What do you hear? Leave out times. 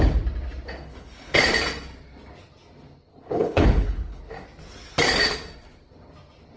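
Loaded barbell with bumper plates being cleaned repeatedly.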